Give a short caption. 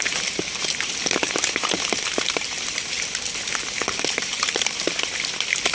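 Steady rain, with a dense scatter of separate drops striking close by over an even hiss.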